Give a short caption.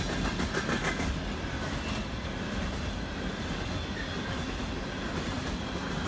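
A string of coal hopper cars rolling steadily past at close range, their steel wheels rumbling on the rails and clicking over the rail joints.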